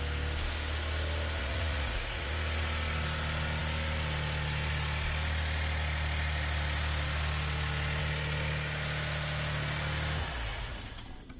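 Maserati Ghibli's 3.0-litre V6 engine idling steadily with an even hum, freshly restarted after a timing chain replacement and running smoothly with its earlier misfire gone. Near the end the hiss over the hum drops away and it sounds quieter.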